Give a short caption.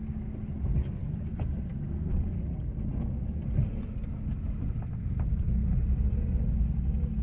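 Steady low rumble of a slow-moving vehicle's engine and road noise, with a few faint clicks over it.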